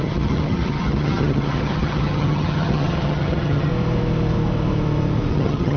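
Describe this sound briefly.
Yamaha R3 motorcycle's parallel-twin engine running steadily on the move, its pitch rising and falling slowly as the rider speeds up and eases off, over a heavy low rumble.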